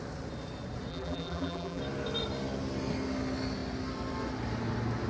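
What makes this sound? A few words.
traffic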